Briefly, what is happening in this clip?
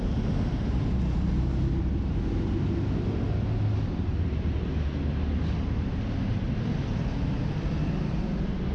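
Steady street traffic noise: a continuous low rumble of vehicles on the adjacent road, rising and falling as they pass.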